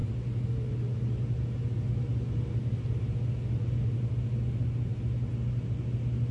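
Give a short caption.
Cabin noise of a Fokker 50 turboprop airliner heard from a window seat during landing: the steady low drone of its propellers and engines, with an even low hum that does not let up.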